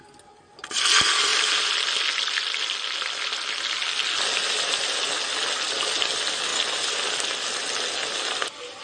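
Sliced onions hitting hot mustard oil in a pressure cooker, a loud sizzle that starts suddenly just under a second in and cuts off abruptly near the end. A few light clicks come before it.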